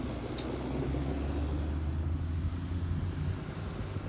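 New Holland tractor's diesel engine running steadily as it tows a trailer of wrapped bales past, a continuous low drone. A short click comes about half a second in.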